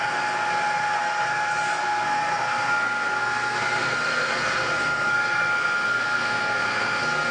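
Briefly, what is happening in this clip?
Electric motor and gear drive of a Colton single-arm sigma-blade mixer running empty at steady speed: a constant mechanical hum with a steady high whine.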